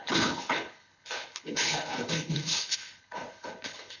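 A sharp knock shortly after the start, then low, indistinct talk through the middle.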